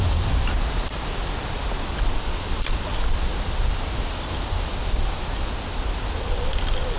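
Outdoor bankside ambience: wind rumbling on the microphone under a steady high insect trill, with two sharp clicks, one about a second in and a louder one about two and a half seconds in.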